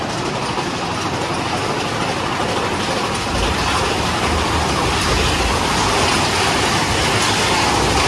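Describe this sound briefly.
Mine-train roller coaster cars rolling along the track through a dark tunnel: a steady rumble and clatter of wheels on rails.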